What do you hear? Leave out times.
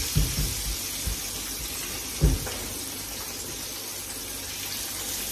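Fish frying in oil in a pan: a faint, steady sizzle.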